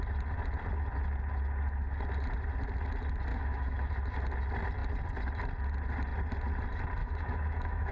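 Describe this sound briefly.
Polaris RZR side-by-side's engine running at a steady cruise while driving, a loud, constant low drone with steady higher tones over it.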